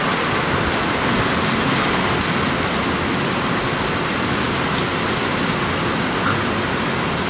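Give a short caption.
Steady rain falling, an even hiss with faint scattered patters.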